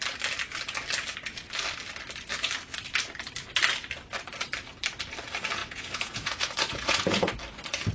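Plastic candy-cane wrapper crinkling and crackling in a run of fast, irregular clicks as it is handled and picked at. There are a couple of dull knocks on the table near the end.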